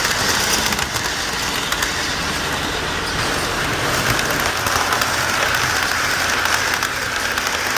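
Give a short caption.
HO scale model passenger trains running past at speed: a steady rolling clatter of metal wheels on the track.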